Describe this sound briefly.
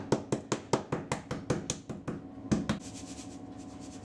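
Back of a metal spoon tapping quickly on thin chicken breast fillets on a wooden cutting board, flattening them.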